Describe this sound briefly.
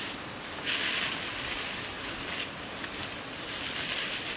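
Soft rustling and swishing of grass and leaves as a person walks through tall vegetation.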